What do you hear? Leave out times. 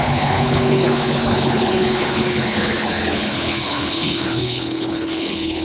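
Racing jet boat engines running at full throttle on a pass.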